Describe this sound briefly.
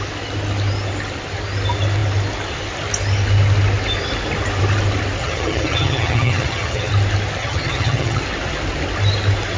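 River water flowing steadily, with small birds chirping here and there over it and a low rumble coming and going underneath.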